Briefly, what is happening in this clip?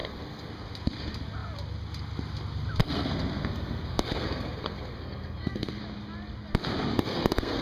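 Aerial fireworks shells bursting overhead.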